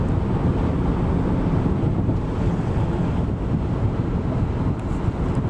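Steady road and wind noise inside a moving car at freeway speed, a low rumble with an even rush of air.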